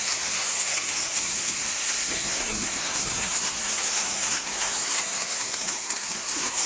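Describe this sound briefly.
Heavy rain falling steadily in a downpour, an even hiss.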